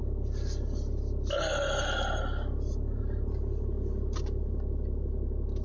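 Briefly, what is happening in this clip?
Pickup truck engine idling, heard as a steady low hum inside the cab while reversing slowly.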